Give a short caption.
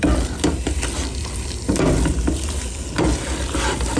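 Silicone spatula stirring and scraping thick, sticky halwa (a cooked cornflour, sugar and ghee mass) in a stainless steel pot.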